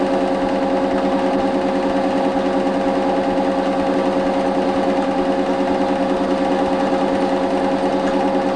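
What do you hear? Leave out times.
An 8mm cine film projector running steadily: a constant mechanical whir with a fast, even rhythm and a fixed hum, unchanged throughout.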